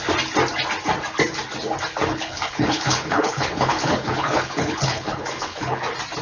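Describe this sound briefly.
Water splashing and sloshing in a plastic basin as a cat moves about in it, a steady run of small splashes.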